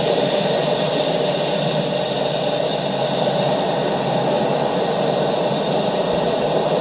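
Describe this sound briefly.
Steady rushing noise from outdoor riverside footage played back through a computer's speaker.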